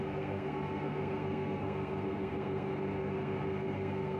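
Steady machine hum holding several even tones, with no change or break.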